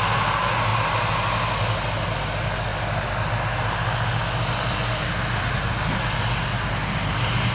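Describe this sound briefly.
Pilatus PC-12 NG's single Pratt & Whitney PT6A-67P turboprop engine at takeoff power through the take-off roll and lift-off.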